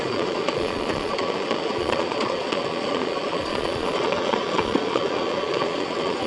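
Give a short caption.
Electric stand mixer running steadily with its dough hook attachment, kneading a soft yeast dough in a stainless steel bowl.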